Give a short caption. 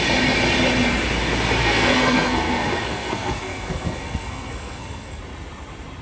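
Renfe Class 470 (UT470) electric multiple unit running past close by: wheels rumbling and clattering on the rails, with a low hum under the noise.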